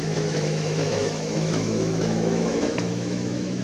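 A motor vehicle engine running, a low steady hum whose pitch shifts a few times, coming up at the start and fading away just after.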